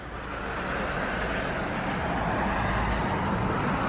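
A road vehicle driving past on the street, its engine and tyre noise growing steadily louder as it approaches.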